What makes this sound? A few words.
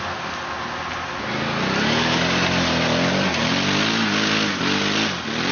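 ATV engine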